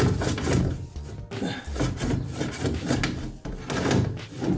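Chimney sweep's brush and rods scraping and knocking inside the flue in repeated, uneven strokes, about two a second.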